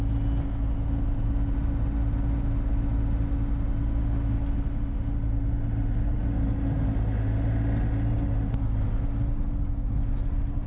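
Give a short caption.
Bobcat E42 mini excavator's diesel engine running steadily under work, heard from inside the cab as a loud, constant hum with a steady tone over it.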